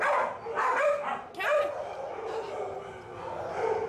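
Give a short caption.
Many dogs barking and yipping together without a break, the continuous din of a shelter's kennel block.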